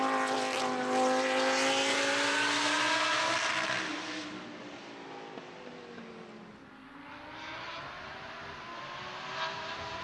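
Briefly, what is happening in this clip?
Lamborghini Huracán Super Trofeo race cars' 5.2-litre naturally aspirated V10 engines on track, the engine note climbing and falling through the gears as they drive past.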